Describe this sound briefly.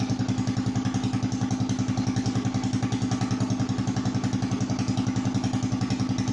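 Briggs & Stratton 11.5 hp ride-on mower engine running steadily, really smoothly, with its carburetor airflow freshly adjusted.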